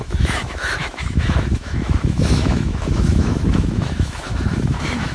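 Footsteps in snow with rustling and bumping of a handheld phone as the person filming walks, in irregular low thumps and scuffs.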